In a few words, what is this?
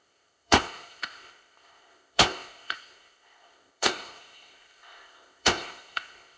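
rifle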